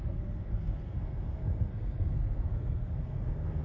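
Steady low rumble inside the cabin of a Ford Flex driving at around 50 mph: road and running noise of the moving car.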